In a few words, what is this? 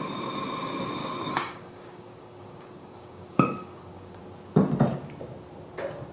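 propane torch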